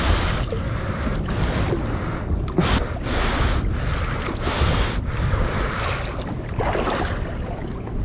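Wind buffeting the microphone over water sloshing and splashing against the side of a small boat, in uneven surges, as a giant trevally is held alongside the hull.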